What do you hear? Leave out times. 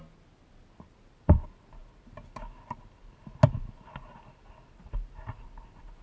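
Screwdriver and pressed-steel parts of a vintage Tonka toy truck being worked and handled: irregular small metallic clicks and taps.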